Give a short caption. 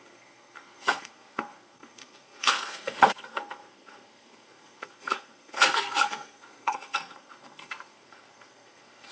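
Flathead screwdriver pushing up the metal retaining tabs of a car-radio mounting sleeve set in a plastic dash kit. The sound is a series of short metallic clicks and scrapes with quiet gaps between them.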